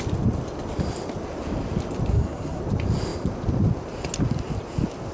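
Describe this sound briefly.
Wind buffeting the microphone in irregular low rumbles, with a few faint clicks.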